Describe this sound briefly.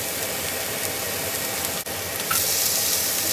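Chicken, onion and garlic sizzling as they stir-fry in a pan, with clusters of clicks and scrapes from a wooden spatula and chopsticks working the food against the pan several times.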